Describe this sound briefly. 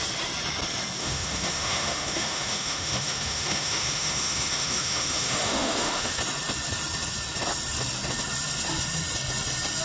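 A steady hiss that shifts slightly in strength but never stops.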